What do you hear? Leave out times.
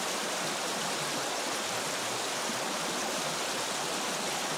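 Shallow river running over gravel, a steady rushing of water.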